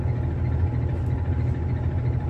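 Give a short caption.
Steady low mechanical hum.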